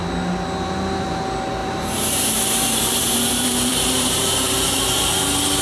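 Mazak CNC turning center powered up and humming steadily. About two seconds in, a loud, steady hiss of compressed air from the machine's air blast starts suddenly and keeps on.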